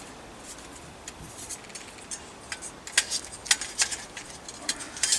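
Light metal clicks and clinks as the stainless steel parts of a collapsible wood-burning camp stove are handled and fitted together, the top section set onto the twig-filled body. The clicks come scattered and irregular, busier in the second half.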